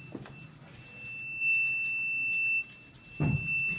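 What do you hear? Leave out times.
Active buzzer module of an Arduino PIR motion alarm sounding as the circuit powers up.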